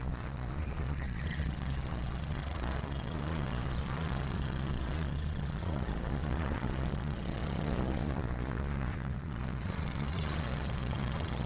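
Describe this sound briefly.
Go-kart engine running hard, heard from onboard at racing speed, with engine sound from the karts close by. The sound stays loud and steady, dipping briefly a few times.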